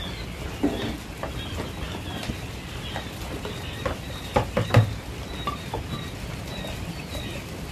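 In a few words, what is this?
quail chicks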